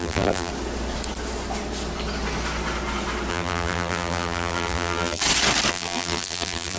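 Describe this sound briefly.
Food packaging being handled: plastic bag and clamshell salad tub crinkling in irregular bursts as greens are picked out.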